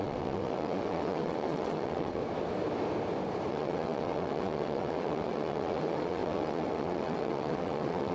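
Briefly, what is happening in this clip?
Interior noise of an Optare Solo midibus: a loud, steady whining drone of the kind enthusiasts call a very loud 'hoover', over engine and running noise.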